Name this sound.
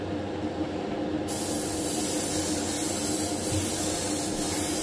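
spray gun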